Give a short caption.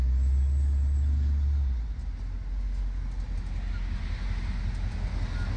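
A 1969 Ford F-250's rebuilt 360 V8 engine running with a steady low rumble.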